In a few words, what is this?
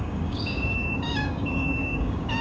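kitten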